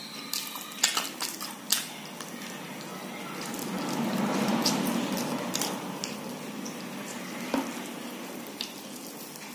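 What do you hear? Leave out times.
Close-up mouth sounds of a person eating khichdi and fried fish by hand.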